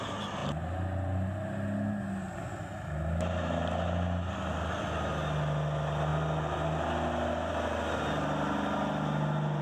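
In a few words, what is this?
diesel truck engine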